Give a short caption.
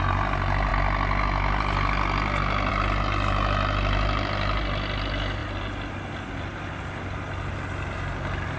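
Heavy diesel truck engine running, a steady low rumble with a wavering higher whine that rises and falls.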